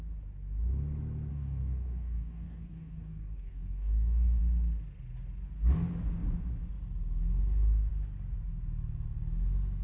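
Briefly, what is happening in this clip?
Jeep Wrangler TJ engine and exhaust as it drives, a low rumble that rises and falls with the throttle several times.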